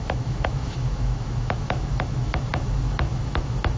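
Stylus tip tapping and clicking on an iPad's glass screen while handwriting, about a dozen irregular sharp ticks with a pause of about a second near the start, over a steady low hum.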